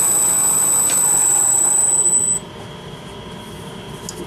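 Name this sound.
wood lathe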